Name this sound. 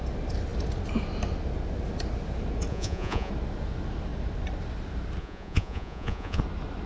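plastic clips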